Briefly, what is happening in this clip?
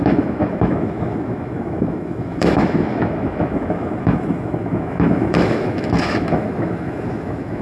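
Fireworks going off across the city.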